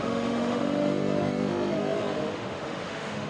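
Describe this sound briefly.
Street traffic running by.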